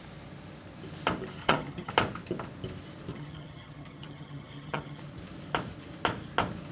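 Dry-erase marker striking and stroking a whiteboard as dashes and letters are drawn: short sharp strokes in a cluster about one to two and a half seconds in, and again from about four and a half to six and a half seconds in, over a steady low room hum.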